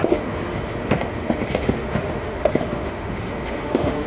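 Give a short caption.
Soft tennis rally: a rubber soft-tennis ball struck back and forth by rackets.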